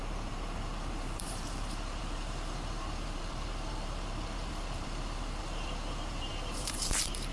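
Steady ride noise of a moving school bus heard from inside the cabin: the MaxxForce DT diesel engine running under the road noise. A brief loud clatter comes near the end.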